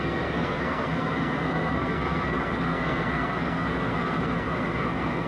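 Several diesel freight locomotives rolling slowly past, their engines running with a steady low drone and a faint steady high whine over it.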